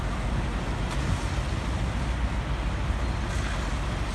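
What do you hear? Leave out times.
Steady low rumble of a fire engine's diesel running its pump, with an even rushing noise over it.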